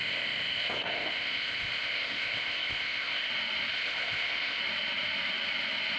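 Steady hiss, with a quick cluster of two or three sharp plastic clicks about half a second in as the top cover comes off a small lead-acid battery.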